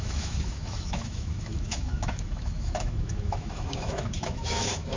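Handling noise from a Zhiyun Crane 3S camera gimbal: scattered light clicks and knocks as its arms and mounting plates are turned and moved by hand, over a steady low rumble, with a short rustle about five seconds in.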